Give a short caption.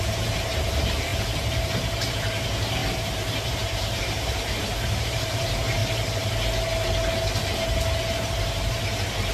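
Steady machine hum with one constant mid-pitched tone, a low rumble and a high hiss, broken by a few faint clicks.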